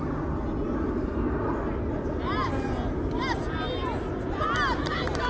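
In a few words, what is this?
shouting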